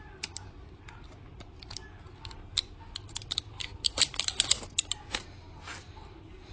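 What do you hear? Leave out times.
Foil-backed plastic blister pack being peeled open by hand.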